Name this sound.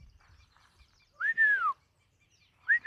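whistle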